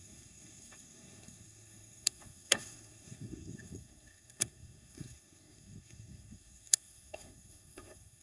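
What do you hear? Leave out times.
Scissors snipping Malabar spinach vines.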